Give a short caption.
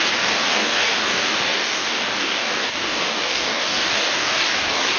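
Rain falling steadily in wind: a loud, even hiss, with wind buffeting the microphone.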